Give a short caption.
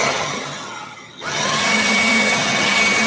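Air blower blowing off dirt around the transmission refill plug so nothing falls into the transmission when the plug comes out.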